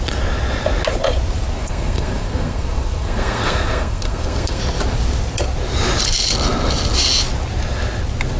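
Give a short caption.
Irregular small metallic clicks and clinks of a 10 mm wrench working the nuts that hold the glow plug rail on a Doosan D24 diesel engine.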